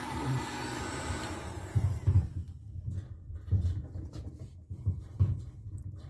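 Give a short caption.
Electric heat gun blowing on high.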